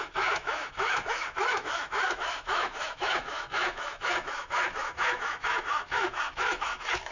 Sound effects > Other mechanisms, engines, machines
hand miter saw cutting trim
A thin kerf hand miter saw cutting wood trim. Minimal processing, hard limiter and normalization only. No NR, compression or EQ. #0:00 two takes cutting quarter round molding #0:10 one take cutting base board Recorded on Zoom F6 with AT2020 microphone.
hand-tools, Miter-saw, saw, woodshop, woodworking